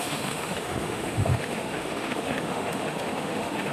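A pot of chicken curry simmering and bubbling: a steady hiss with many small pops.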